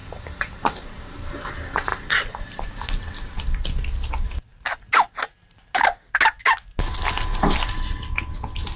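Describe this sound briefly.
Close-miked eating of a flaky black sesame mochi pastry roll: biting, crisp crunching and wet chewing.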